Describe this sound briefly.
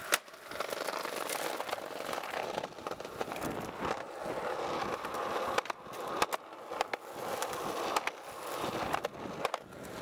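Skateboard wheels rolling over concrete, with sharp clacks from the board being popped and landed again and again.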